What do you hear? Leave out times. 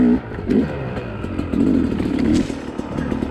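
Two-stroke dirt bike engine revving up and falling back over and over as the throttle is worked on a trail ride.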